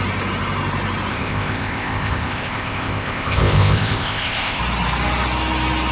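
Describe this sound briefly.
Tractor diesel engine running steadily under the seat.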